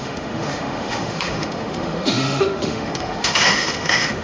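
Bolt cutters cutting barbed wire: a few sharp metallic snaps, with short bursts of the wire rattling and scraping.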